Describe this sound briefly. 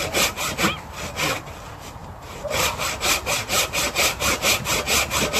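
Hand saw cutting through a log for firewood: brisk, even back-and-forth strokes of the blade in the wood.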